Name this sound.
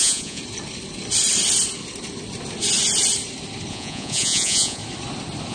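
washing machine jets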